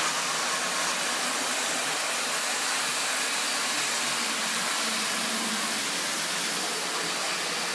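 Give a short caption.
Model electric trains running around a layout: a steady whirring hiss of small motors and wheels on the track, with a faint hum that comes and goes.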